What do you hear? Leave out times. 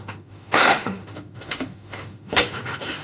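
Irregular metallic clicks, knocks and clatter from hands working V-belts and the motor mount of a lathe's belt drive.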